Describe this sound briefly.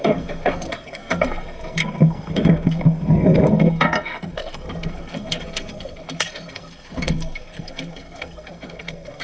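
Muffled underwater sound of a scuba diver fitting metal cross-brace tubes to a staging leg.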